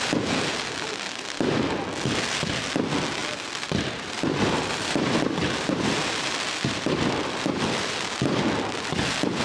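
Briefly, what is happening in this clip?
Aerial fireworks bursting in a fast, continuous display.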